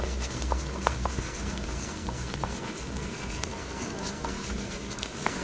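Stylus writing on a pen tablet: faint scattered taps and short scratches as handwriting is written, over a steady low hum.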